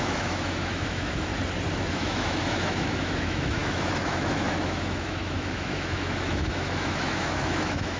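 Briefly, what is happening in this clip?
Small waves breaking and washing up a sandy beach.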